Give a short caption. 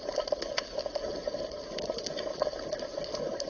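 Underwater sound among coral.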